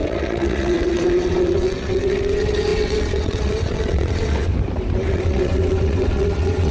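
Supercharged 6.2-litre V8 of a Chevrolet Camaro ZL1 1LE at full throttle, heard from inside the cabin over heavy wind noise. The engine note climbs steadily, drops with an upshift about four and a half seconds in, then climbs again.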